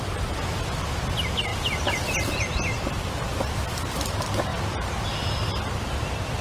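Outdoor field ambience: a steady low rumble, with a small songbird singing a quick run of about eight short descending chirps about a second in and a shorter chirping phrase near the end. A few faint knocks come from handling at the fence post's base.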